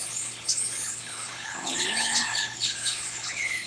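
Several birds chirping and whistling in short, high, sweeping calls, with a person's voice heard briefly about two seconds in.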